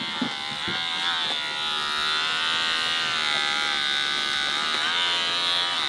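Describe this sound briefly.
Electric hair clippers running with a steady buzz as they cut a child's hair.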